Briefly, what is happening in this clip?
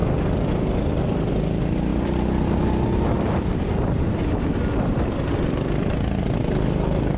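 Rental go-kart engine heard on board, its pitch repeatedly rising as it revs up and dropping off again as the kart laps the track.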